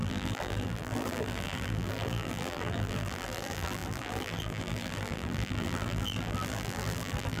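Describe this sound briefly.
A freight train of rail tank wagons rolling past: a steady low rumble of steel wheels on the rails, with irregular clicks and clacks from the wheels crossing rail joints and short high squeaks here and there.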